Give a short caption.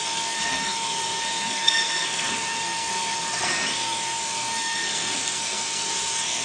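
Kongsberg XP cutting table's high-speed milling spindle running at 55,000 rpm with a steady high whine, its router bit cutting 1-inch Gator foam board at 500 in/min over a constant rushing noise. A few sharp ticks break through.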